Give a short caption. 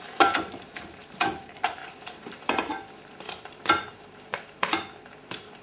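A plastic potato masher knocking and squishing against the bottom of a pot while mashing cooked potatoes, carrots and spinach.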